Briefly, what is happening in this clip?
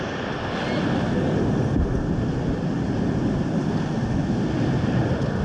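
Whitewater of a river rapid and waterfall rushing and churning close around a kayak, a steady loud roar with buffeting on the microphone.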